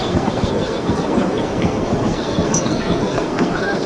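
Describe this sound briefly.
Steady wash of sea water lapping, with small birds chirping in short runs now and then above it.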